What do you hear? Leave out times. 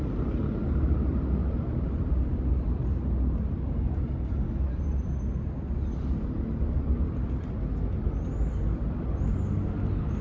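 Steady low rumble of city traffic around the park.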